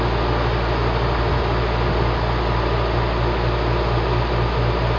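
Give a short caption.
Model railroad coal train's cars rolling steadily along the track, a continuous whir with a low hum beneath it.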